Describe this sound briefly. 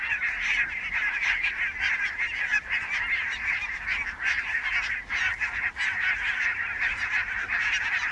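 A large flock of geese honking without pause, a dense chorus of many overlapping calls.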